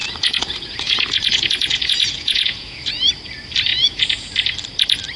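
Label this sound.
birds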